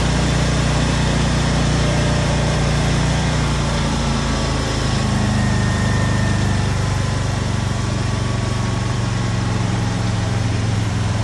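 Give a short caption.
Scag Patriot zero-turn mower's V-twin engine running steadily.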